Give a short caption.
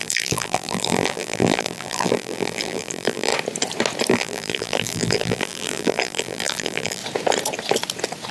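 Close-miked crunching and chewing of shortbread biscuit: a running series of small crisp cracks and mouth sounds.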